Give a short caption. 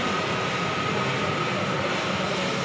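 A bundle of chakri (ground-spinner) firecrackers burning and spinning: a loud, steady hiss of spraying sparks with a thin, steady whistling tone running through it.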